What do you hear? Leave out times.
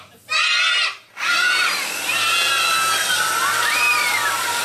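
Children chant the last beats of a countdown.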